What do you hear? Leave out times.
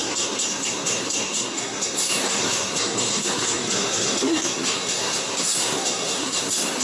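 Autorack freight cars rolling past close by: a steady rumble of steel wheels on rail, with repeated clacks and knocks as the wheels cross rail joints.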